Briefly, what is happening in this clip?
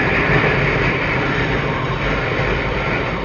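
Longboard's urethane wheels rolling fast over asphalt, with wind rushing over the camera microphone.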